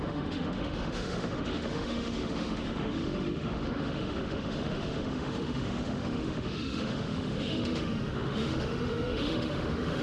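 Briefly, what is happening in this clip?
Motorcycle engine running steadily while riding.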